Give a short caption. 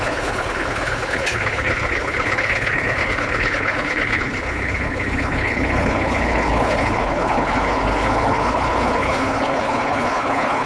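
Multi-cylinder sawmill engine running steadily, driving the mill through V-belts, pulleys and a drive shaft.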